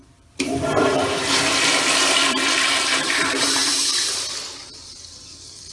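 An American Standard Afwall wall-hung toilet being flushed by its flushometer valve. A loud rush of water starts suddenly about half a second in and runs for about four seconds. It then falls to a quieter swirl of water draining from the bowl near the end.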